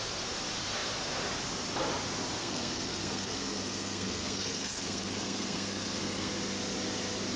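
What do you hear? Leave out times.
Steady, loud hiss of oxy-fuel gas torches flame-heating flat steel bar.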